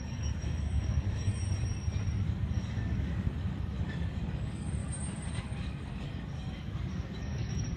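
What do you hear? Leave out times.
An arriving train of cabooses and a passenger coach rolling past, its wheels squealing high and thin on the rails over a steady low rumble.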